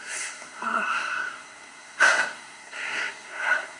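A woman's short breathy vocal sounds, about five quick breaths and gasps with no words, the loudest about two seconds in.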